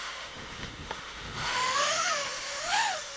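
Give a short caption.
Small quadcopter drone's motors and propellers whining, the pitch rising and falling as the throttle changes.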